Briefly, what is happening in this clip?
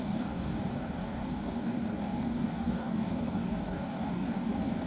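Heavy diesel construction machinery running steadily, a constant engine noise with no breaks or impacts.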